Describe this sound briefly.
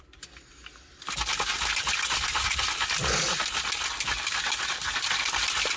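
A few scattered clicks of handling.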